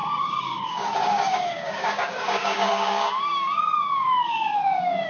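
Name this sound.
fire engine siren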